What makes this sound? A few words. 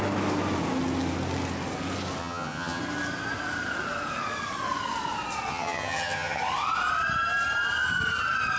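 siren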